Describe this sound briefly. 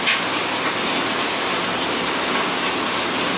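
Heavy rain falling steadily on a lawn and mulch bed, an even hiss.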